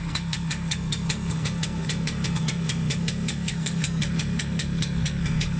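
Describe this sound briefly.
1966 Suzuki B105P Bear Cat's two-stroke single-cylinder engine idling steadily, with a rapid, even firing beat.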